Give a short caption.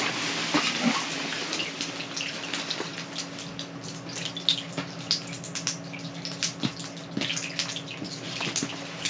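Water splashing and dripping at an open ice-fishing hole, with many small scattered wet taps, over a steady low hum.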